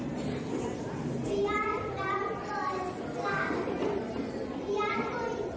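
Young children's voices chattering and talking over one another, with the higher voices of several girls standing out every second or so.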